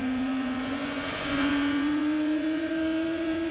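Honda CBR650F's 650cc inline-four engine accelerating hard in first gear, its pitch rising steadily as the revs climb. Wind rush on the helmet-mounted microphone runs underneath.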